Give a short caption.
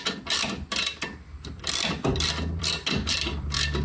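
Socket ratchet clicking in quick runs while the new rear wheel hub's mounting bolts are threaded in from behind the knuckle.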